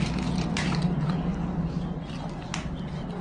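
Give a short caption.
Paper crinkling and rustling as the monkeys handle cake paper, mixed with small clicks and taps.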